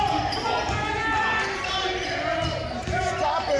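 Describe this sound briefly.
Basketball dribbled on a hardwood gym floor, with repeated bounces, sneaker squeaks and players' and spectators' voices echoing in the gymnasium.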